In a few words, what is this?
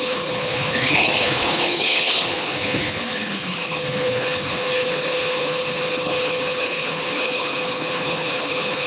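vacuum cleaner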